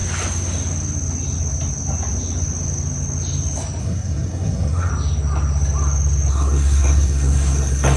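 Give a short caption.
Crickets trilling in one steady high-pitched note over a low steady hum.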